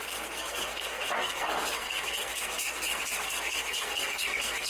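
A fork stirring quickly in a stainless steel saucepan of hot milk and cream, its tines scraping the metal in fast, even strokes as egg yolks are mixed in for custard. The strokes get a little louder towards the end, with a couple of sharper scrapes about one and a half seconds in.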